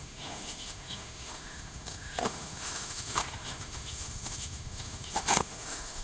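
Water buffalo grazing: scattered short crunching tears as it crops grass close to the ground, with a couple of sharper snaps a little over four and a half seconds in.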